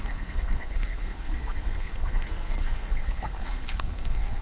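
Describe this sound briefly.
Wind buffeting the microphone in uneven gusts, with faint scattered ticks and water lapping at the pontoon.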